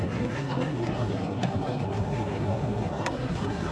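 Steady low rumble of a moving car heard from inside the cabin, with a few faint clicks.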